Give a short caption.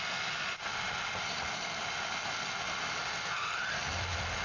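Wood lathe running steadily while a hand-held turning tool cuts a spinning wooden spindle, with an even hiss and a steady whine.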